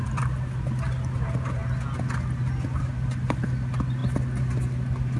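Horse's hoofbeats on sand arena footing as it trots, heard as soft, scattered thuds and clicks over a steady low hum.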